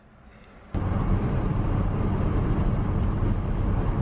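Steady road and engine noise inside a moving car's cabin at highway speed, cutting in suddenly about a second in after a quiet moment.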